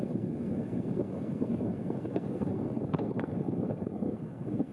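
Distant fireworks shells bursting, heard as three sharp cracks about two to three seconds in, the middle one the loudest, over a steady low noise that sounds like wind on the microphone.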